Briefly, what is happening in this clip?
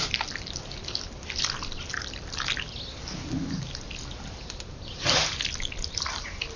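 Spaghetti being tossed and stirred through a creamy sauce in a cast iron pan: irregular soft wet squelches with a few sharper clicks of the utensil.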